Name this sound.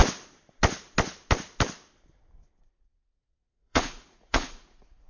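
pistol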